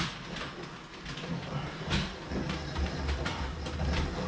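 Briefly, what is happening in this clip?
Closet auger being worked down into a clogged toilet: the cable clicks and clatters in its metal tube as the handle is pushed and turned.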